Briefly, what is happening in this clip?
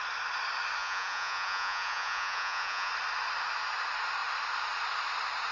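H0 scale model electric locomotives running along the track close by: a steady, even whirring hiss of the motor and the wheels on the rails.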